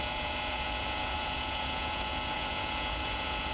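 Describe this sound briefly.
Suzuki V-Strom 650's 645 cc V-twin engine running at steady revs while the bike is under way, over a deep wind rumble on the microphone.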